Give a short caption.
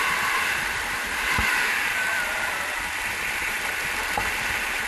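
Steady rush of air past the camera during paraglider flight.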